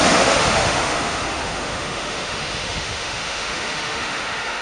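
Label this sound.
ocean waves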